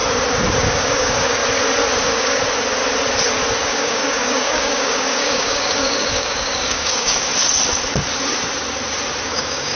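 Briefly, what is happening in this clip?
Dense, steady buzzing of many honey bees flying around an open hive, a colony stirred up by the inspection.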